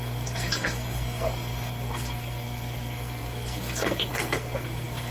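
Drinking from a plastic water bottle: a few soft clicks early on, then a cluster of swallows and bottle crinkles in the second half, over a steady low hum.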